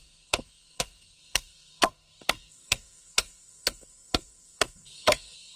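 A blade chopping into the end of a wooden hoe handle, trimming it: sharp, regular strikes about two a second, each knocking wood chips off.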